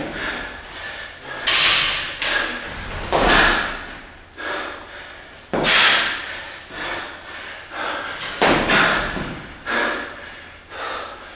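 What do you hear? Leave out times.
Heavy, sharp breathing of a lifter working through repeated barbell reps.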